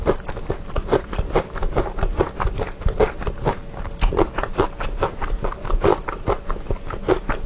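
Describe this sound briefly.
Close-up chewing and biting of cheese-filled dumpling balls: rapid, irregular wet mouth clicks and smacks with some crunch, under a faint steady hum.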